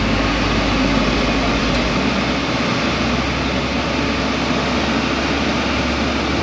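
Steady, even rush of air from a running fan, with no clear pitch and no change in level.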